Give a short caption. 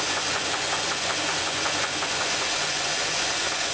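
Carbureted gasoline engine idling with a steady rhythmic knock, the sound of a spun rod bearing.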